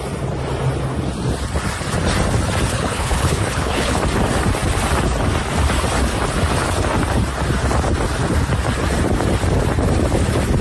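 Wind buffeting the microphone over water rushing and slapping against the hull of a small outboard-powered boat under way, with a low steady engine hum underneath.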